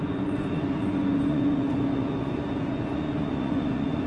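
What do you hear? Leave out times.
Heavy industrial plant machinery running: a loud, steady drone with a low hum that slowly swells and eases, and fainter steady whines above it.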